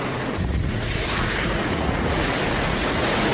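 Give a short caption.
Twin turbofan engines of J-15 carrier fighters running at high power on the flight deck.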